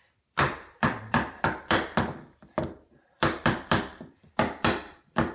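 Sharp wooden knocks in quick runs of three to six, about fourteen in all: a hardwood block striking the curved vinyl glazing stop to seat it into a half-round window frame.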